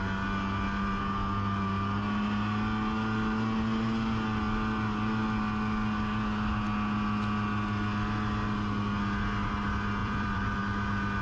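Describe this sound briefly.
Snowmobile engine running under way.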